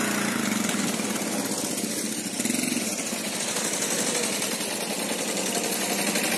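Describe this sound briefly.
Engines of a quad bike and a Ural flat-twin motorcycle running as they ride a dirt track, the pitch rising and falling with the throttle.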